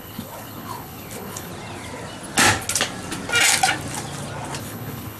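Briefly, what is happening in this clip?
An axe chopping into a wooden log.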